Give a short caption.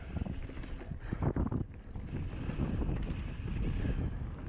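Wind buffeting the camera microphone over the rumble of mountain bike tyres rolling fast down a dirt trail, with scattered knocks and rattles as the bike hits bumps.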